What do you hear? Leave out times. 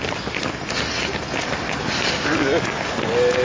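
Footsteps of many runners passing at a jog on a paved path: a dense, irregular patter of footfalls.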